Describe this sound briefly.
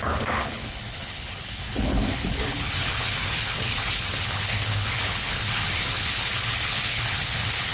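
Potatoes, sausages and onion frying in a pan with a steady sizzle, freshly added tomato wedges among them. A few sharp knocks of a wooden spatula against the pan as the food is stirred.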